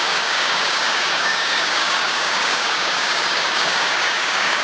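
Torrential, wind-driven rain and hail of a severe thunderstorm pouring down in a loud, steady wash of noise.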